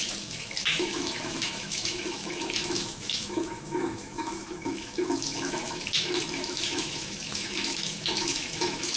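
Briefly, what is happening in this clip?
Shower water running steadily and splashing onto a hand and a tiled floor, with uneven spatters throughout.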